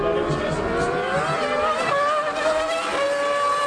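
A Mercedes Formula One car and a Yamaha R1M superbike running hard together at high revs, with several engine notes whose pitch rises and falls.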